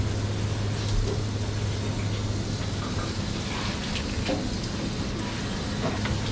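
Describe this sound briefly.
Tap water running steadily from a sprayer onto a plastic cutting board, with scattered sharp clicks and taps of a knife on the board as an eel is filleted, over a steady low hum.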